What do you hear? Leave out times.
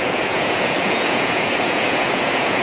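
Shallow river rushing steadily over rocks and rapids.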